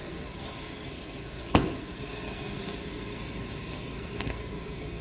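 Range Rover Evoque's 2.0-litre four-cylinder petrol mild-hybrid engine idling steadily, with one sharp thump about two seconds in and a couple of light clicks near the end.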